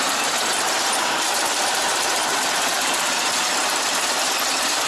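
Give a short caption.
ANR460 combine harvester running steadily with its reaper and feed mechanism engaged, trying to feed through rice straw that has jammed the header from badly lodged rice.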